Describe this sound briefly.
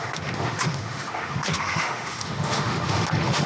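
Wind and sea noise around a small outrigger fishing boat, with scattered sharp knocks and thumps as a gaffed mahi-mahi is held against the hull and handled with a gaff and a wooden club.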